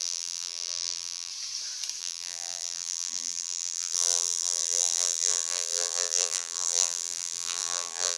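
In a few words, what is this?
stirring pot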